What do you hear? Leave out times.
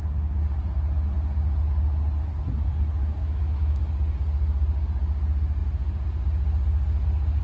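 Diesel freight locomotive approaching, its engine a low rumble growing steadily louder.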